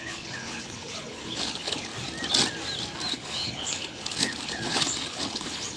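Dry leaves and a plastic packet rustling and crinkling in short bursts as they are gathered up by hand from a concrete floor. Birds chirp throughout, with a quick run of high chirps near the end.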